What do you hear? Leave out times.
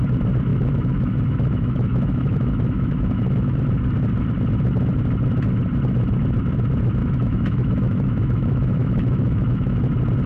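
A car engine idling steadily, heard from the parked vehicle the camera is mounted in.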